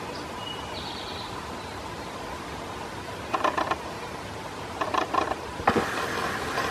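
Pileated woodpecker pecking and chiseling into a soft, rotting tree stump as it digs for beetle grubs: short bursts of rapid taps in the second half, with one sharper single knock among them.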